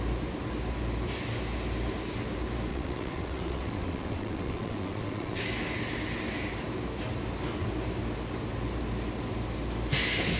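Onboard running noise of a JR West 105 series electric train, a steady low rumble heard inside the car. Three short bursts of hiss come about one, five and ten seconds in.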